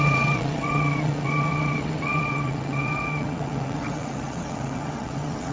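A series of six short, clear calls, each on one even pitch and spaced a little over half a second apart, which stop about three and a half seconds in. A steady low hum runs underneath.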